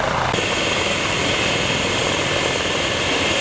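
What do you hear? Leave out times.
Eurocopter EC135 trauma helicopter's rotors and turbines running loud and steady.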